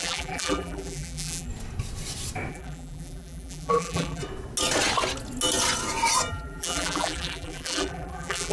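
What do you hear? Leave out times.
Metal spatula scraping and clanking against a metal kadai while stirring pumpkin and potato pieces in water. The strokes come in quick runs, some ringing.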